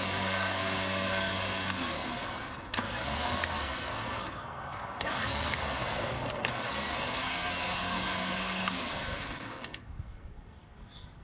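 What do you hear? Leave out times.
Champion electric winch motor running in several bursts as it is worked in and out from a wireless remote.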